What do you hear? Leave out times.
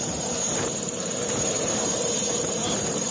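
Military helicopter flying low overhead, its rotor and turbines running loud and steady, with a high steady whine over the rotor noise.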